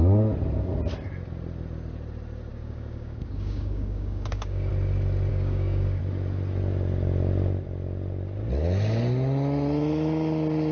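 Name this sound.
car engine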